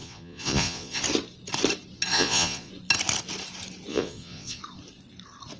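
Crunching and chewing a mouthful of powdery frozen ice in a rapid run of crisp crunches. Near the end come quieter scrapes and a click as a metal spoon digs into shaved ice in a glass bowl.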